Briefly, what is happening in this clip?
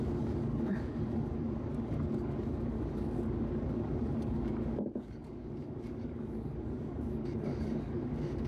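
Steady low machine hum.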